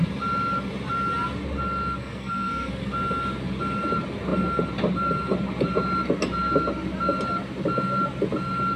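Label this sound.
excavator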